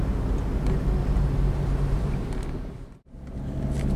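Road and engine noise from inside a moving car, a steady low rumble. About three seconds in it fades out to a moment of silence and then returns.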